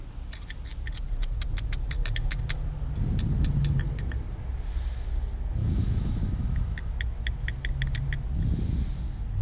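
Quick runs of light metallic clicks and taps from a hand tool and parts being worked on a Cummins fuel pump head, over a steady low rumble.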